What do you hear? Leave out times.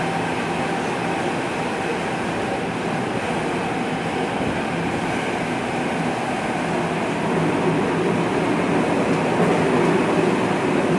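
Tokyo Metro 05 series subway train (set 14, car 05-214) running through the tunnel, heard from inside the car: a steady rumble of wheels on rail with motor and running noise.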